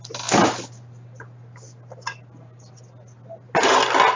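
Trading-card packaging being handled: a cardboard card box and a clear plastic card case scraping and rustling in the hands. There is a short burst about half a second in and a longer one near the end, over a steady low electrical hum.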